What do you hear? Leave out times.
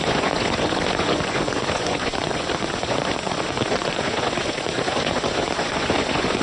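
Steady rain falling on wet paving.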